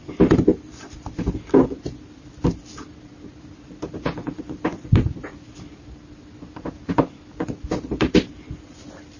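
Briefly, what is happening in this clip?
Handwork on model-scenery material: irregular bouts of scraping, rustling and small knocks.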